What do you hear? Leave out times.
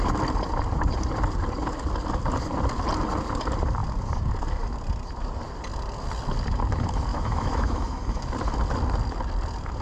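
Mountain bike rolling fast down a dry, rocky dirt trail: tyres running over loose stones and gravel, with wind rumbling on the camera microphone.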